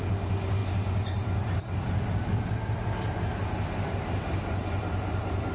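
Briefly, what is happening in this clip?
NIR 111 Class diesel locomotive's GM EMD two-stroke engine running steadily while shunting, with the wagons it moves rolling on the rails.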